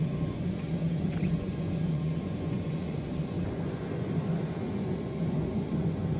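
Syrup pouring from a ladle onto a tray of pistachio pastry rolls, over a steady low hum of kitchen machinery.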